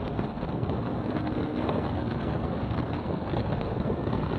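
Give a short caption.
Dirt bike engine running hard at high speed, with heavy wind noise on the microphone. The engine note wavers.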